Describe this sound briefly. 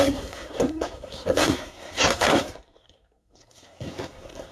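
Cardboard toy box with a clear plastic window being pulled and wrestled open by hand: irregular bursts of rustling, crinkling and scraping packaging.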